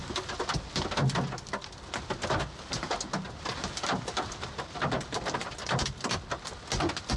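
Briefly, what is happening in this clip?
Large hail and rain pounding on a Subaru Crosstrek's roof and windshield.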